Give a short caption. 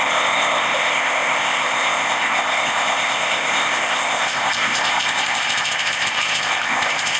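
Handheld gas torch burning with a steady hiss while heating the small end of a connecting rod for fitting the piston pin.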